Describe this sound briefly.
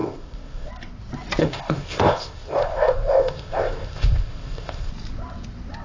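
Steel pocket screwdriver prying and scraping against the tabs inside an Ingersoll-Rand 2131 air impact wrench's handle to release the throttle valve assembly: irregular clicks, knocks and scrapes.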